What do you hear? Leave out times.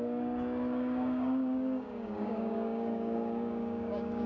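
Engines of several race cars circulating together on a circuit, a continuous mix of engine notes whose pitches slowly rise and fall as the cars pass.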